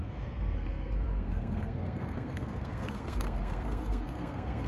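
Steady traffic rumble along a wide road, with a few faint knocks and scuffs from a phone being carried at a walk.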